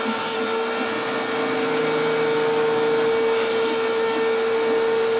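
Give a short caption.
A CNC router's high-speed spindle running steadily with a constant high whine while it cuts shapes out of a foam sheet. The drive motors add shorter low tones that start, stop and change pitch as the cutter moves from line to line.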